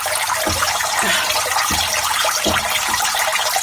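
Turtle tank's spray bar fountain splashing and trickling steadily into the water, the filter's return running, with a few soft low thumps.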